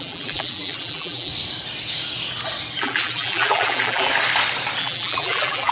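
Hooked channel catfish thrashing at the water's surface as it is reeled in. The splashing is light at first and turns into loud, repeated splashes from about two and a half seconds in.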